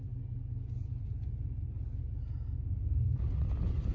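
Low, steady engine and road rumble heard from inside a moving truck's cab, getting louder and rougher about three seconds in.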